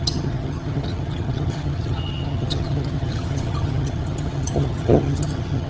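Close chewing of pizza with small mouth clicks over a steady low room hum. A short louder sound comes about four and a half seconds in, and another just before the end.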